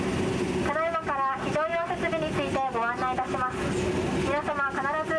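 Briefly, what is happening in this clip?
Steady drone of a DHC-8 Q400's PW150A turboprop engines running on the ground, heard inside the cabin, with a low hum in several steady tones.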